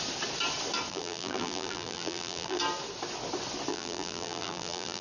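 Chopped garlic, onion and herbs sizzling in an aluminium stockpot while a wooden spatula stirs in tomato paste, with a steady frying hiss and short sharp scrapes of the spatula against the pot.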